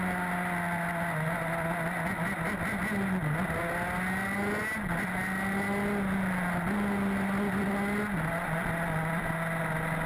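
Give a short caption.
TM K9B two-stroke shifter kart engine at racing speed, its pitch climbing and dropping again and again as the kart accelerates, shifts and brakes for corners.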